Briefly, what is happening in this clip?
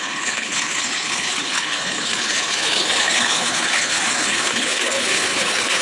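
Battery-powered Plarail Hakone Tozan series 3000 toy train whirring as its small motor and gears drive it along plastic track, with a few faint clicks.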